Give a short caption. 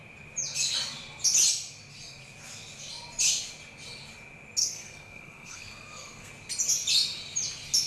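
Caged canaries singing, a dense string of quick high chirps and trills.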